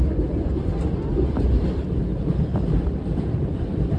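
New York City subway Q train running along the track: a steady low rumble of wheels on rail.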